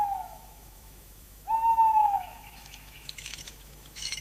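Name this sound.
owl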